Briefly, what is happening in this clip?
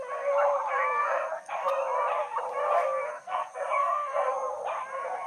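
A pack of about thirteen rabbit hounds in full cry on a rabbit's trail, many voices baying and barking over each other.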